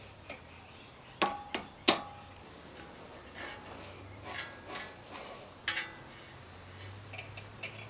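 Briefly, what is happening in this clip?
Irregular metallic clicks, taps and short clatters of hand tools and steel parts as a sprocket is fitted onto a lawnmower's drive shaft and secured with circlip pliers. A few sharp clinks stand out.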